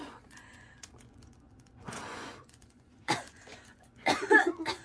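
A woman blows hard at trick relighting birthday candles, with long breathy puffs, then coughs several times, the loudest run about four to five seconds in.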